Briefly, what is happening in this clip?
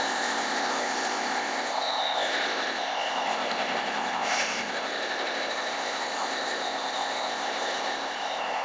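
Radio-controlled scale Doosan hydraulic excavator working: a steady, loud electric whine of its pump and motors.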